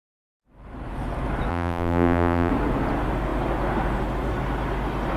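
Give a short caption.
Distant diesel engine drone of a railway track machine approaching along the line.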